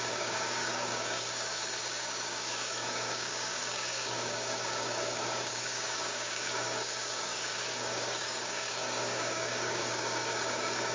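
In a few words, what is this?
belt sander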